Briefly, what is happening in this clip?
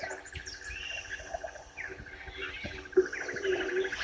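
Several wild birds calling together, a chorus of overlapping chirps and fast trills, with one rapid pulsing trill going on almost throughout.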